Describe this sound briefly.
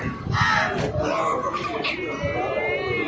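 Crows cawing repeatedly in rough, ragged calls.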